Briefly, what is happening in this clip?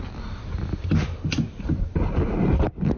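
Close handling noise of an action camera being moved and set down on a cooler lid: knocks, rubbing and low rumbles on the microphone.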